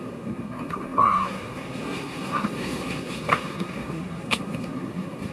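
Young macaques calling: a short arched squeaky call about a second in, the loudest sound, then two brief high calls, with a sharp tap near the end.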